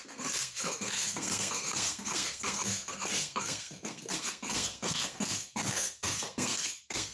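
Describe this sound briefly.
Hand scraper knocking cured expanding-foam blobs off a plywood floor in quick repeated strokes, with a couple of short pauses.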